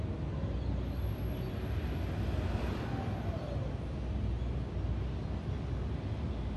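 Street traffic heard from high above: a steady low rumble, with a vehicle passing below whose sound swells and drops in pitch about two and a half seconds in.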